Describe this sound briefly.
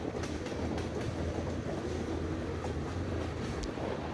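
Road noise from a road bike riding on asphalt, picked up through a handlebar-mounted camera: a steady low rumble of tyre and frame vibration with wind on the microphone and scattered small rattles and clicks.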